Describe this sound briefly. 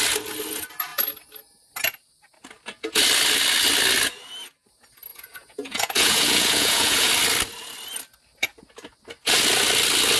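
Cordless impact wrench hammering lug nuts loose on a motorhome's rear wheel.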